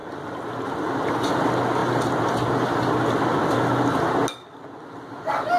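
Metal spoon mixing spice-coated raw chicken livers in a glass bowl: a steady wet squelching and stirring with knocks of the spoon against the glass. It stops abruptly with a click about two-thirds through and comes back about a second later.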